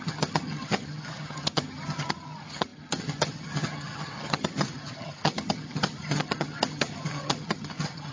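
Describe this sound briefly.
Fireworks display.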